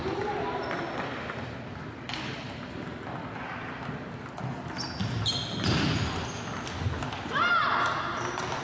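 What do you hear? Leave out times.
Table tennis balls clicking off bats and tables, irregular rallies from several tables at once, over indistinct voices in the hall.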